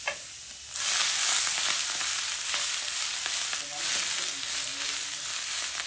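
Snow pea leaves go into a pan of hot canola oil and garlic. The sizzle jumps suddenly loud about a second in and keeps going as the leaves are stirred and tossed with a wooden spatula.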